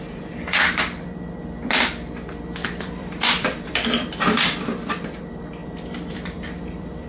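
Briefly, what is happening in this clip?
Thin plastic water bottle crackling as it is squeezed and handled.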